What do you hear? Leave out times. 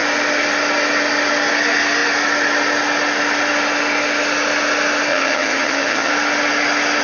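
Handheld craft heat gun blowing steadily, with a constant hum, as it dries freshly applied chalk paste.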